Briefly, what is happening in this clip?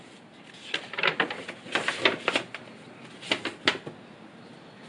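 Sketchbook paper rustling and crackling as the pages are handled and turned, coming in several bursts of quick crinkles with quieter gaps between.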